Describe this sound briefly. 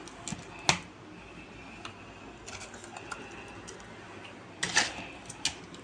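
A metal spoon clicking and scraping against a bowl and the peppers as rice-and-tomato stuffing is scooped up and pressed into hollowed green peppers: quiet, irregular light taps.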